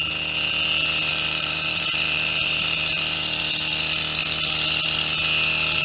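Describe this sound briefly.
Small two-stroke engine of a petrol long-reach pole hedge trimmer running steadily at high revs while cutting weeds and brambles.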